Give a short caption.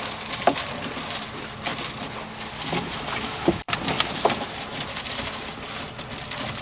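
Gill net being paid out over the side of a slowly moving boat: patter, splashing and dripping as the wet mesh runs into the water, with irregular clicks and knocks of the net and its lines against the hull, over a faint steady low hum.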